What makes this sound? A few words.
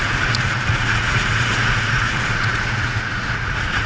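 wet road noise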